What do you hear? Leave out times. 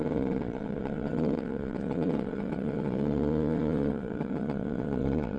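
Classic two-stroke scooter engine running at low speed, its pitch rising and falling several times as the throttle is opened and closed.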